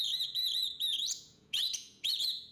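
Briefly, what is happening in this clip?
Orange-headed thrush singing: a few scattered phrases of whistles and trills.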